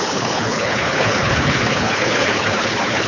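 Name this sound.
rain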